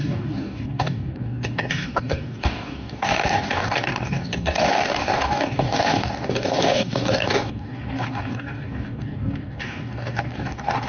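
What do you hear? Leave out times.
Bubble-tea drinks being made: hard plastic cups and utensils knock and clack on the counter as separate sharp hits.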